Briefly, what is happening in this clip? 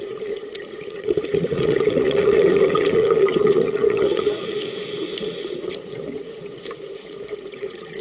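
Scuba diver breathing through a regulator underwater: a short hiss on each inhale.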